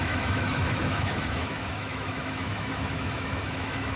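Bus engine running steadily under way, heard from inside the cab, with road noise.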